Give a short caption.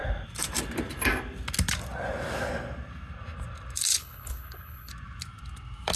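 Pneumatic impact wrench hammering in four short bursts on a stuck nut at a truck's rear wheel hub, without breaking it loose. Before the bursts there are lighter clinks and knocks of the tool and socket.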